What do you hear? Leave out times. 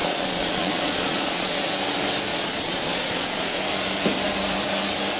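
Motorised disinfectant sprayer running.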